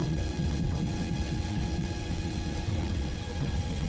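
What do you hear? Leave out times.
Osaka Monorail 2000 series train running on its rubber-tyred straddle beam, a steady rumble with a low hum.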